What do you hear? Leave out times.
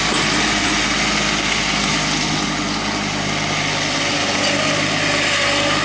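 New Holland TC30 compact tractor's Shibaura three-cylinder diesel engine running steadily as the tractor is driven.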